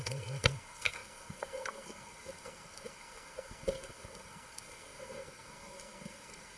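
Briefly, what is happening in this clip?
Muffled underwater sound from a submerged camera: water moving and rubbing against it, with scattered clicks and knocks.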